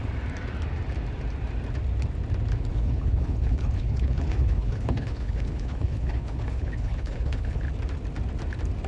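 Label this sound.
thunderstorm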